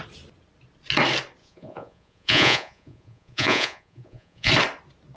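Kitchen knife chopping rhubarb stalks on a wooden cutting board: a slow, even series of crisp cuts, about one a second.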